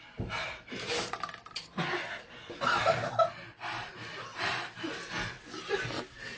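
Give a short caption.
A man panting and gasping with his tongue out from the burn of hot peppers, while another man laughs.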